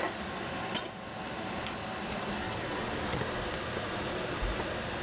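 Steady fan-like noise with a few sharp clicks and knocks of kitchen utensils and cookware, the loudest about half a second in.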